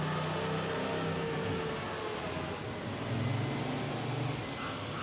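Honda Africa Twin's parallel-twin engine running on a chassis dynamometer during its first end-of-line test, its note shifting in pitch as it is worked through the test.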